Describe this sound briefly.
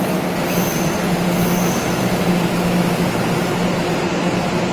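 Hyundai Rotem Série 2000 electric multiple unit standing at an underground platform with its doors open, giving a steady low hum over station noise.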